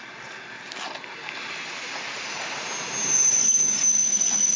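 ED2T electric multiple unit pulling into the platform, its running noise growing louder as the front car draws level about three seconds in. From about two and a half seconds in a steady high squeal joins it.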